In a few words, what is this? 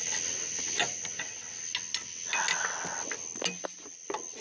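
pry bar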